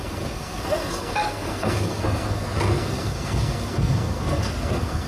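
Restaurant kitchen clatter: a few sharp knocks and clinks of dishes and pans over a steady low hum of kitchen equipment.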